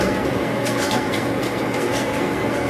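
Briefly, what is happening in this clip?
Steady low room hum with a few faint, soft clicks and knocks.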